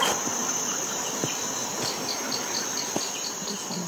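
Forest insects calling: a steady high-pitched drone with a faint regular pipping of about four a second. A brief rustle at the very start.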